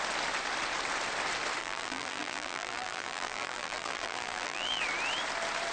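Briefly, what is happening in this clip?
Large concert-hall audience applauding steadily.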